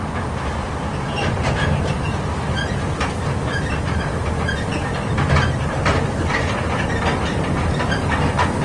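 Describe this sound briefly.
Narrow-gauge slate wagons rolling slowly past with a steady clatter and clicks over the rail joints. The small 0-4-0 saddle-tank steam locomotive No. 4 Palmerston follows them, hissing steam.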